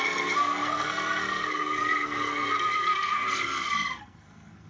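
F-body car's V8 engine held at high revs in a burnout, rear tyres squealing in a steady high wail. A little over four seconds in the revs fall away and the squeal stops, leaving the engine idling low.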